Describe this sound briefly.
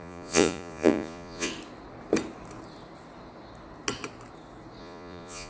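A kitchen utensil knocking and clinking against crockery while ground prawn paste is scooped into a bowl: a string of sharp knocks.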